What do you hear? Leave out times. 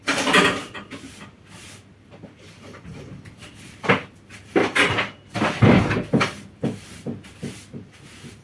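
Clatters, knocks and rustling of things being handled.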